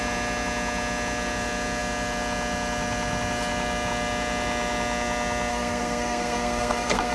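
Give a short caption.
Steady electrical hum made of several held tones at fixed pitches, with a few scattered light clicks and taps.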